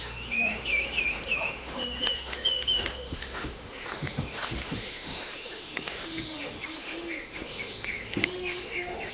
Beer, Devon, UK - outside cafe/reception at Beer caves
1 June 2012, ~15:00